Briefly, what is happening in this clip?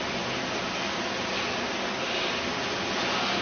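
Whirlpool spa jets churning the water: a steady rushing, bubbling noise.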